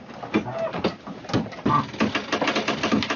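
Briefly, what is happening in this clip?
A brief rush of noise.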